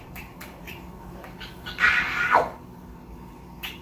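Cockatiel giving one short call about halfway through, ending in a falling note, amid soft scattered clicks.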